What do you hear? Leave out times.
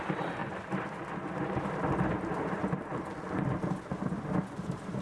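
Thunder rumbling from a very close cloud-to-ground lightning strike, swelling and fading, over heavy rain falling on the car.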